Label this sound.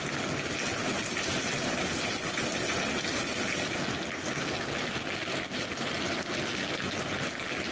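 rain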